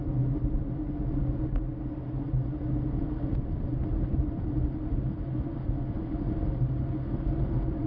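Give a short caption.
Wind roaring over the microphone of a bike-mounted camera on a fast road-bike descent, with tyre rumble on asphalt.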